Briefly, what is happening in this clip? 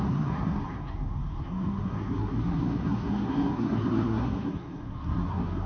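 JCB 3DX backhoe loader's four-cylinder diesel engine running under load, its revs rising and falling as the machine drives and works. The sound dips briefly several times.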